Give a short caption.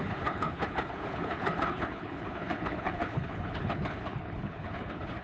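A steam locomotive hauling a train of coaches goes past.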